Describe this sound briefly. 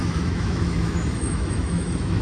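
Intermodal freight train cars carrying trailers rolling past close by: a steady low rumble of steel wheels on the rails, with a few faint clicks from the wheels and rail joints.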